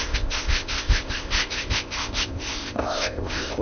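A two-and-a-half-inch brush scrubbing oil paint back and forth across a stretched canvas: a fast, even rasp of bristles, several strokes a second.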